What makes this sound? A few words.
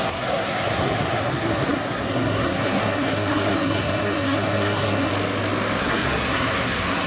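hovercraft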